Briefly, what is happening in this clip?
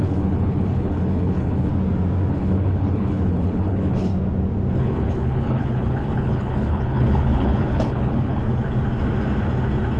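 Electric go-kart driving on the track, heard from the driver's seat: a steady low rumble of motor and tyres, with a few short clicks.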